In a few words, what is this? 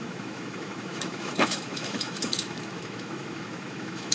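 collar tags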